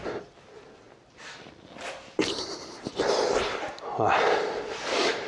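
A man breathing hard after a set of one-arm suspension-strap push-ups, with rustling as he gets up from the plank and kneels on the floor mat. The loudest part is a noisy patch that begins suddenly about halfway through and lasts just over a second and a half.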